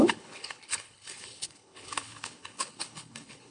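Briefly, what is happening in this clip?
Plastic sachet of fruit salt crinkling faintly in the hand, with scattered small irregular ticks and crackles, as it is opened and its powder poured out.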